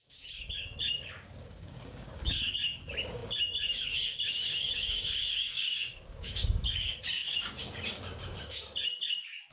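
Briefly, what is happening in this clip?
A flock of budgerigars chirping and chattering in bouts broken by short pauses.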